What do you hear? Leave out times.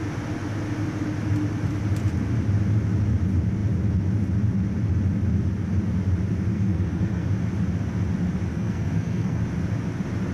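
Cabin noise inside a taxiing Boeing 787-9: a steady low rumble of the GEnx engines and the jet rolling on the taxiway.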